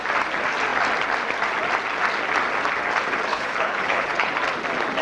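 A large audience applauding steadily: a dense, even patter of many hands clapping, greeting a prize winner as her name is called.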